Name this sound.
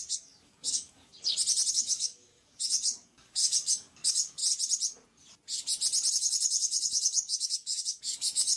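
cisticola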